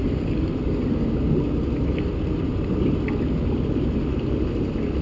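Steady low rumble of wind buffeting the camera microphone, with no distinct events.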